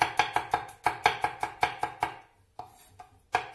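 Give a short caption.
Kitchen knife mincing garlic cloves on a wooden cutting board.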